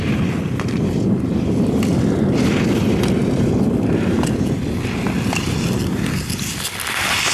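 Wind buffeting the microphone as a steady low rumble, with scattered clicks. Near the end a rising hiss of ski edges carving on hard snow as the racer passes close.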